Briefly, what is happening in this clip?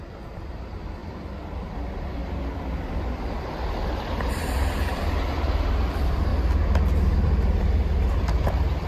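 Chiltern Railways diesel multiple units at a platform.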